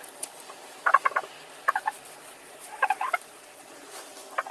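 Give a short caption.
Laying hens vocalising in a shared nest box.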